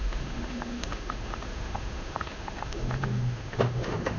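Hot oil sizzling and crackling around chicken pieces deep-frying in a wok while a wire spider strainer lifts them out. Near the end the metal strainer clinks sharply against an aluminium bowl as the pieces are tipped in.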